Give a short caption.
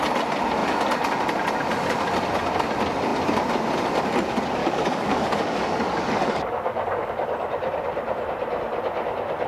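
Narrow-gauge steam trains running: a double Fairlie locomotive passes with its carriages.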